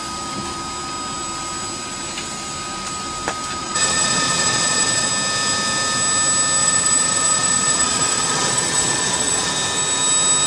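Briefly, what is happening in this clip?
CH-47F Chinook tandem-rotor helicopter running on the ground, its twin turboshaft engines giving a steady high whine over the rotor noise.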